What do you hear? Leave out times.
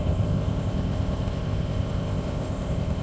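Bell 429 GlobalRanger twin-engine helicopter in flight, a steady drone with a high whine above it.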